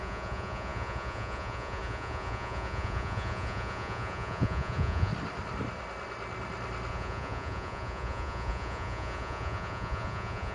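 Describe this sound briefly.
Huddig 1260C backhoe loader's diesel engine idling steadily, with a few brief low thumps along the way.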